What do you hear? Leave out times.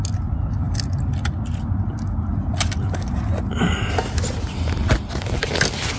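Traxxas TRX-4M 1/18 mini crawler, on freshly installed Injora UD gears, crawling over rocks: tyres and chassis scraping and clicking on stone.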